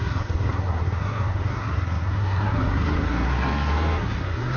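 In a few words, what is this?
motorcycle engine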